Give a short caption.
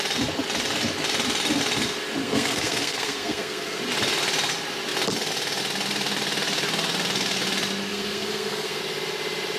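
Jackhammer running steadily as it chips into concrete.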